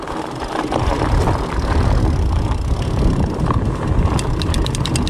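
Fat bike rolling on a dirt trail on its 4.8-inch tyres: a steady, uneven rumble of tyres and air on the camera microphone that swells as the bike gets moving. Near the end comes a quick run of light ticks.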